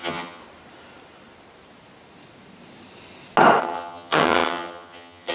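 Cast brake caliper halves knocked and set down on a wooden board: one light knock near the start, then three sharp knocks about a second apart in the second half.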